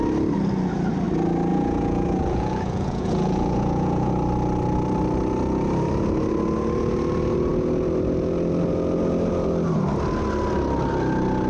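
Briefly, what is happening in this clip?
Go-kart engine running hard under throttle.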